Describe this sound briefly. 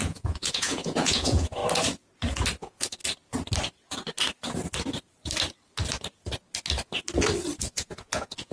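A class of young children imitating a thunderstorm shower with their hands.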